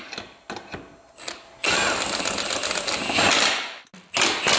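Cordless impact wrench running the lug nuts onto a Yamaha Big Bear ATV's front wheel: one continuous run of about two seconds with a fast rattling hammer action, then two short bursts near the end as the nuts snug down.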